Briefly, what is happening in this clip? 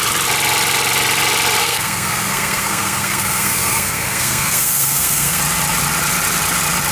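Small petrol engine driving a scuba air compressor, running steadily while it charges dive tanks.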